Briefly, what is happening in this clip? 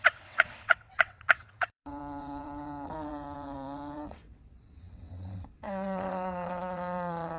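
An English bulldog making two long, drawn-out moaning vocalizations, each sliding slowly down in pitch.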